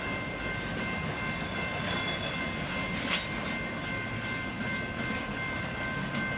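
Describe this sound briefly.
BNSF intermodal trailer train rolling past a grade crossing, its flatcar wheels clattering over the rails, with the crossing bells ringing steadily.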